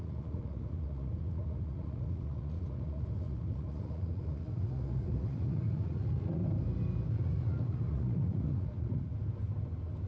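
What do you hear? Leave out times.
Cummins ISL9 diesel engine of a 2009 NABI 40-SFW transit bus running under way, heard from inside the bus as a steady rumble.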